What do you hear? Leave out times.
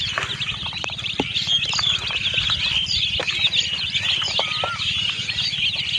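A large brood of baby chicks peeping all at once: a constant chorus of many overlapping high-pitched cheeps.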